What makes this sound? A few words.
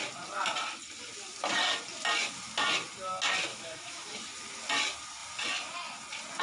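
stir-frying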